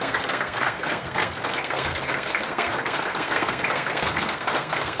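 A small group of people clapping their hands in applause, dense and steady.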